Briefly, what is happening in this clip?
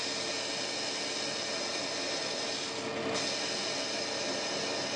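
Metal lathe turning down a steel shaft.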